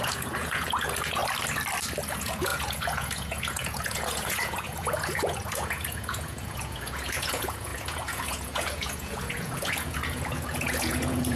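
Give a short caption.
Fish feeding at the surface of a crowded tank: many small, irregular splashes and drips as they take floating feed pellets, over a low steady hum.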